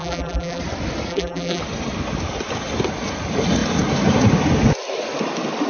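Sea waves washing against the rocks of a breakwater, with wind rumbling on the microphone; the low rumble cuts out suddenly about five seconds in.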